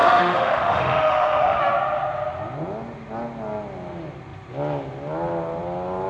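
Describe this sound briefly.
A drift car's engine revving up and down hard through a drift, with the tyres squealing as it slides.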